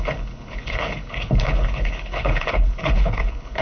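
Plastic-bagged packs of jewelry findings being shuffled and set down on a tabletop: irregular crinkles, clicks and soft thumps.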